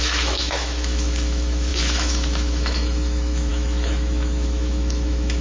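Steady low electrical hum under a faint hiss, with a couple of light clicks of a utensil against the plate about half a second in; the hum cuts off just before the end.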